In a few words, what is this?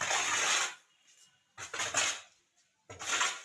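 scraper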